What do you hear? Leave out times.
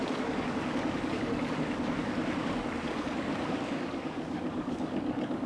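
Sailboat's engine running steadily with a low hum, over the rush of water along the hull.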